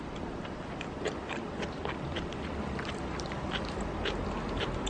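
Close-up eating sounds: chewing of kimchi fried rice, with many small irregular clicks from the mouth and from a metal spoon on the ceramic bowl.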